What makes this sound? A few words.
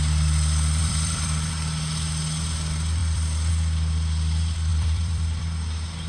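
tractor engine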